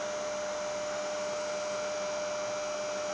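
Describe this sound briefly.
Steady electrical hum with hiss, holding one constant mid-pitched tone.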